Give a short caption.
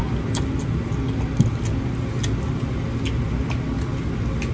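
Mouth chewing a forkful of pasta, with a metal fork clicking and scraping in the bowl as small scattered clicks, over a steady low hum.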